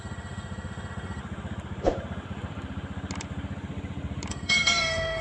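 Motor scooter engine idling steadily with a quick even pulse. There is a knock about two seconds in, a few light clicks, and a louder steady ringing tone about three-quarters of the way through.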